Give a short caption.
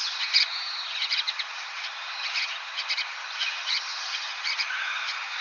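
White-breasted nuthatch calling over and over.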